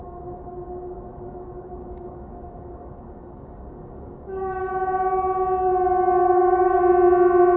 Umeå. Gammlia, Sirens test - Sirens test
Sirens test. Emergency horns testing takes place every three months in the city on the first Monday of the month at 3pm. Stereo recording with Rode NT4.